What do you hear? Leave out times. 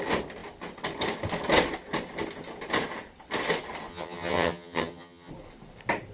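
A bag rustling and crinkling as a cat scrambles around inside it.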